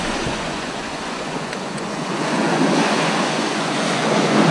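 Waves breaking and washing on the beach, with wind on the microphone; the surf grows louder about halfway through. A short knock right at the start.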